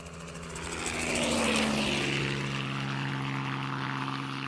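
Helicopter turbine and rotor running as the helicopter lifts off and flies close. The sound swells over the first second and a half, then holds steady with a slight drop in pitch.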